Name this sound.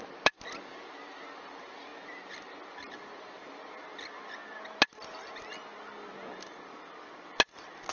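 gunshot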